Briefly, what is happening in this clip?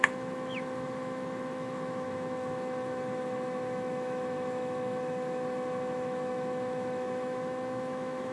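Small egg incubator running with a faint steady hum.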